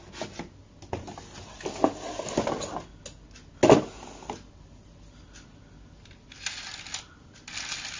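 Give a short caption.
Hands handling a plastic toy launcher and its parts.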